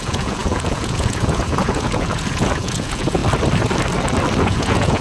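Wind buffeting a phone's microphone held at an open car window while driving, a loud, steady low rumble that flutters in level, with the car's road noise underneath.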